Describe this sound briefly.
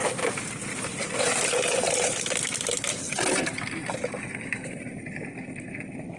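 Plastic bottle handled and tipped out over a plastic bucket: scattered faint clicks.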